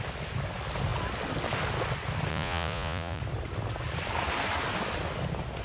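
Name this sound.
sea water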